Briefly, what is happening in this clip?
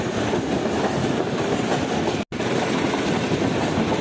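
Passenger train running on the track, heard from aboard: a steady rumble with the clickety-clack of wheels over the rails.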